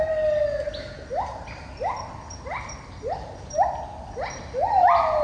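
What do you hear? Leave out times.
A pair of gibbons singing in rainforest.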